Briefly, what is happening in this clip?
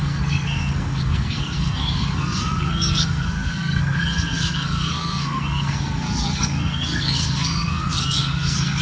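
Park ambience: many birds chirping in short, scattered calls over a steady low rumble.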